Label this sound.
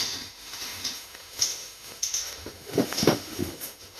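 footsteps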